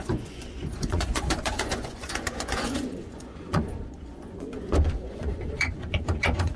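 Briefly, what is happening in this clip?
Domestic pigeons cooing inside a loft.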